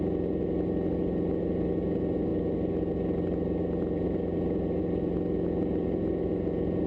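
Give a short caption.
Hughes light helicopter in flight: its piston engine and rotor drone steadily with an even, unchanging pitch.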